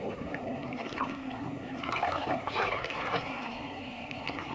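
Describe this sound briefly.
Feet wading through shallow seawater, with scattered splashes and knocks.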